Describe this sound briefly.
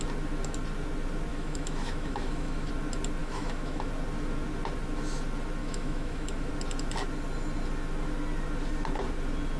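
Computer keyboard typing.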